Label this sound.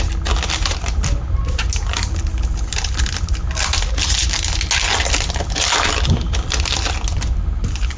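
card pack wrapper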